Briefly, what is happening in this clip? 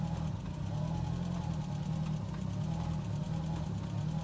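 Volkswagen Gol G2's four-cylinder CHT engine running at idle while reverse is engaged and the clutch let out.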